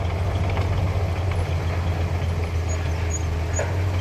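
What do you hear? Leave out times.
Heavy diesel dump truck engines running steadily with a low hum.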